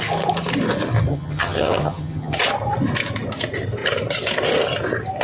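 A spoon clinking and scraping against a metal cooking pot in irregular strokes as crabs simmering in coconut milk are stirred.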